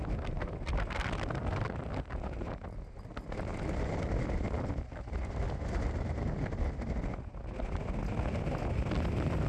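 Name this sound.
wind noise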